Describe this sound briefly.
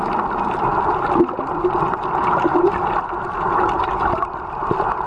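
Underwater noise picked up by a submerged camera while snorkelling: a steady, muffled rushing of water that wavers in level.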